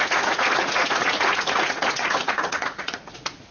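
Audience applause: many people clapping, thinning to a few scattered claps and dying away about three seconds in.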